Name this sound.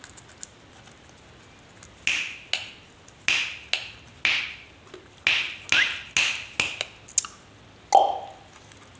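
parakeet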